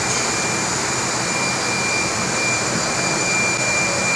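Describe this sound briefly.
Steady machinery noise.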